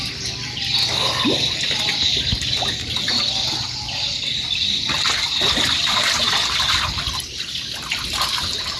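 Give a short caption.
River water trickling and lapping around the wooden planks of a floating fish-cage platform, with scattered small clicks and a faint steady high hiss.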